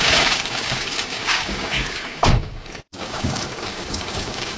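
A door is shut hard once, about halfway through, as a single loud thud over low background noise.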